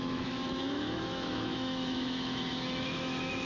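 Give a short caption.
Manual Ford EL Falcon's SOHC straight-six held at high revs through a long burnout, a steady engine note that jumps to a new pitch a few times, with the spinning rear tyres squealing over it.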